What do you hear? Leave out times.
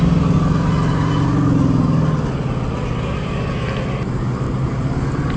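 1/10-scale RC crawler (Axial SCX10 II chassis with a brushed 540 27-turn motor) driving off-road: motor and gear drive whining while the tyres churn and splash through mud and water.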